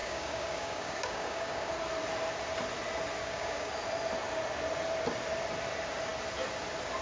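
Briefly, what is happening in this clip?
Dog-grooming blow dryer running steadily.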